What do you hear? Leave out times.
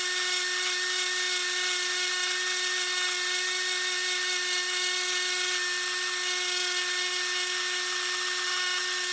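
Dremel rotary tool running at high rpm through a flex-shaft handpiece, its inverted-cone bit carving grooves into a Glock 19's polymer frame: a steady high-pitched whine that holds one pitch.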